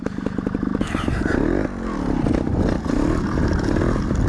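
300 cc two-stroke dirt bike engine picking up from low revs, its separate firing pulses audible at first, then revving up and down over and over as the bike rides across rough grass.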